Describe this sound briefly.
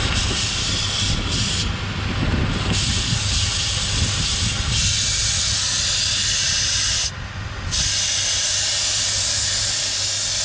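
Air hissing out of a car tyre through the bleed valve of a dial tyre-deflator gauge held on the valve stem, lowering the pressure for off-road driving.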